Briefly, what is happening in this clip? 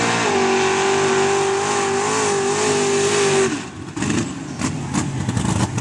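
Engines of lifted mud-run trucks on giant tires revving hard at full throttle through dirt and mud.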